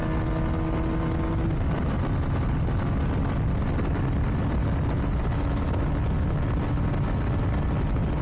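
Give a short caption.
Husqvarna Vitpilen 250's single-cylinder engine pulling hard at high speed on a top-speed run.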